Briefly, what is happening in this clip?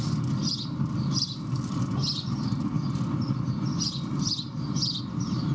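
Wind rushing against the microphone in a steady, uneven rush.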